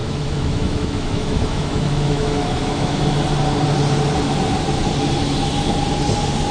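E4 series Max double-decker Shinkansen pulling out and picking up speed: a steady low rumble of the passing cars, with a motor whine that comes in about two and a half seconds in and rises slowly in pitch as the train accelerates.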